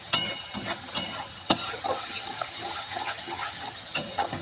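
Sliced mushrooms frying in oil in a steel wok, sizzling steadily, while a spatula stirs and scrapes them; the spatula knocks against the pan a few times with short, ringing clinks.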